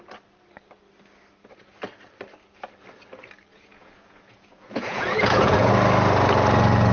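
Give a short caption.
Honda EU2200i inverter generator: a few faint clicks as its controls are set.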